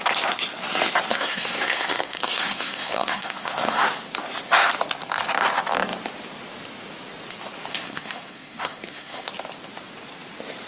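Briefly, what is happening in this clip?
Origami paper rustling and crinkling as it is unfolded, refolded and creased by hand.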